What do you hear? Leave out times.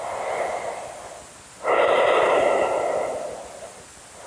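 A man's slow, deep breathing, close to the microphone while he holds a yoga forward bend.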